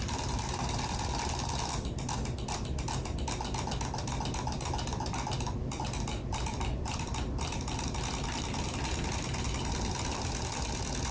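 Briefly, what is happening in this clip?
Small battery-powered robotic fish toys running in a basin of water, their tail motors making a fast, even mechanical ticking whirr.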